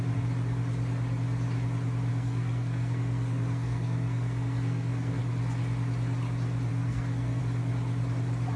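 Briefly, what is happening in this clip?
Steady low electrical hum of aquarium equipment, a mains-powered pump.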